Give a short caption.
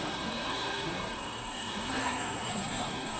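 Electric motor and propeller of an indoor radio-controlled aerobatic foam plane whining, the pitch wandering up and down with the throttle.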